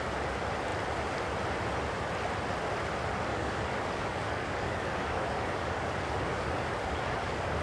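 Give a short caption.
Jet engines of a Boeing 737-700 (CFM56-7B turbofans) running at low taxi power as the airliner taxis and turns onto the runway: a steady rushing noise.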